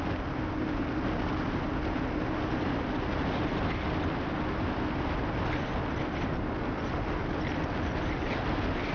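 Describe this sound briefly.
Wind rushing over the camera microphone on a fast bicycle descent at about 40–45 km/h, with a steady hum underneath.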